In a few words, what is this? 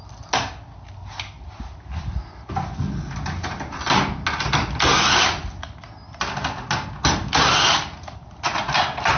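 cordless drill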